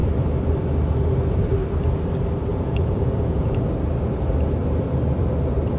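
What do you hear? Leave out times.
Steady low drone of engine and tyre noise inside the cabin of a Lifan X60 SUV cruising at highway speed, with a few faint ticks over it.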